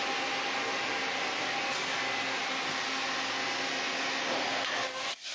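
Mori Seiki MV-65B/50 vertical machining center running: a steady whirring hiss with a steady hum in it, which drops away suddenly about five seconds in.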